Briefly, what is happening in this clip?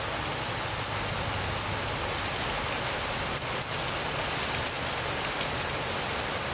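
Heavy rain falling steadily, a dense, even hiss.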